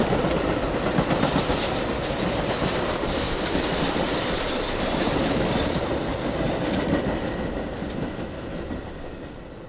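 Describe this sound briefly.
Metra commuter train approaching and passing over a grade crossing.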